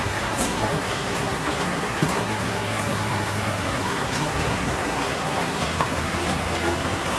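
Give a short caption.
Steady rain falling.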